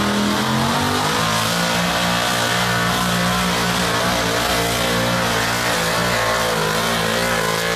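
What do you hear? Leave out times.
Pickup truck's engine running hard under full load, dragging a weight-transfer pulling sled.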